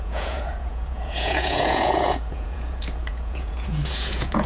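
Instant cup noodles being slurped off chopsticks in one loud slurp lasting about a second, starting about a second in. A few faint clicks follow.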